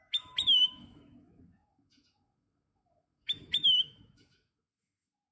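Ruby-throated bulbul (kutilang emas) calling: two short, loud phrases about three seconds apart, each a quick pair of sharp whistled notes ending in a downward-curling whistle.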